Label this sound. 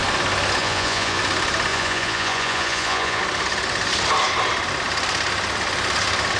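construction machinery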